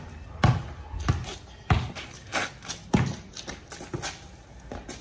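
Basketball bouncing on a hard outdoor court: three sharp bounces about a second and a quarter apart, with lighter thuds between them.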